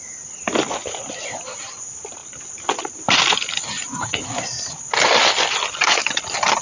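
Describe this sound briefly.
Steady high-pitched insect chorus throughout.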